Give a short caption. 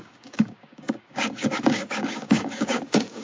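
A chainsaw chain being hand-filed with a two-file sharpening guide: repeated rasping file strokes on the cutters.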